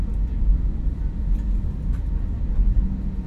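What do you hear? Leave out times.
Airbus A320 cabin noise while taxiing after landing: a steady low rumble from the idling engines and the plane rolling over the tarmac, with engine hum underneath.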